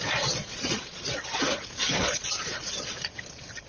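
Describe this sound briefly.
Gloved hands tossing and rubbing flattened green rice flakes (cốm dẹp) in a stainless steel bowl, a dry rustling scrape in uneven bursts as coconut water is mixed in to soften them.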